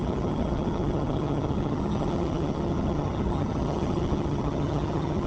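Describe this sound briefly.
Semi tractor's diesel engine running steadily at low speed, pulling a trailer that drags a burnt-out motorhome chassis along the ground.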